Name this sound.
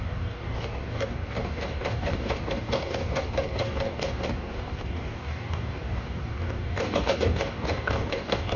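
sewing machine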